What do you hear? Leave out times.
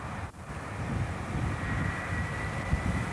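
InterCity 125 HST Class 43 power car approaching, its engine and train rumble growing louder. A steady high whine.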